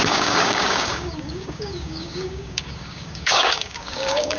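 Pot of curry boiling hard over a wood fire, a dense bubbling hiss, with a sharp metal clank as the pan is lifted; the boiling stops about a second in. After that come a few clinks of a steel ladle against a steel serving dish, the loudest about three and a half seconds in, and faint wavering calls in the background.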